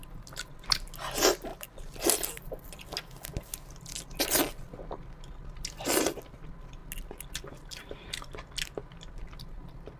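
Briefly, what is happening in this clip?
Close-miked chewing of steamed fish eaten by hand: many small wet mouth clicks throughout, broken by about seven louder, longer noisy bursts.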